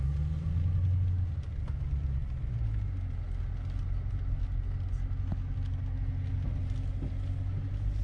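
Car engine and road noise heard from inside the cabin while driving: a steady low drone, with the engine note rising and then falling back about half a second in.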